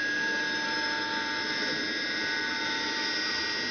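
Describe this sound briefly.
AXYZ 4010 CNC router spindle running and routing a fibreboard sheet, with the vacuum running alongside.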